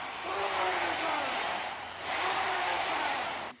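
Film soundtrack of someone fleeing through woodland undergrowth: a loud rustling hiss with a woman's short gasping cries about once a second, all cut off abruptly near the end.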